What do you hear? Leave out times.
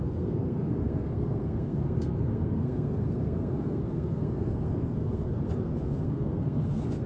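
Airbus A350-900 economy cabin noise in cruise: a steady, loud low rush of airflow and Rolls-Royce Trent XWB engine noise, with a few faint clicks.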